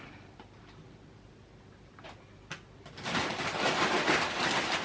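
A quiet room with two soft ticks, then, about three seconds in, gift wrapping paper being torn and crumpled in a loud, continuous crackle as a present is unwrapped.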